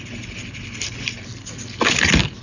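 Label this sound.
router spindle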